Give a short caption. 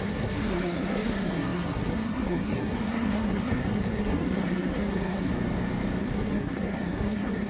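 ATV engine running under throttle while riding.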